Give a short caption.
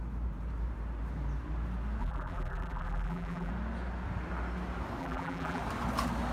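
Road traffic on a bridge roadway: a car passes close by.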